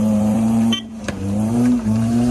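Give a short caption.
Off-road vehicle engine running hard under load, its pitch holding and slowly climbing before easing off.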